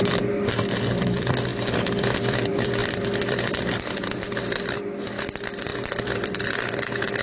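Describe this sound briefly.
Stick (arc) welding with a 7018 electrode.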